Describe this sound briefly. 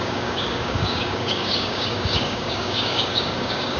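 Small birds chirping in short, scattered calls.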